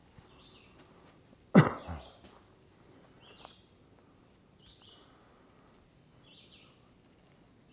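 A person coughs once, loudly, about one and a half seconds in. Faint short high bird calls repeat every second or two behind it.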